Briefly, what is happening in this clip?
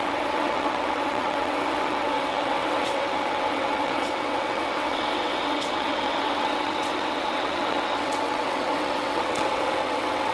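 A steady hum of several held pitches, with a few sharp metal knocks.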